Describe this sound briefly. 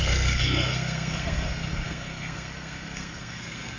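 Wind rumbling on a phone's microphone by the sea.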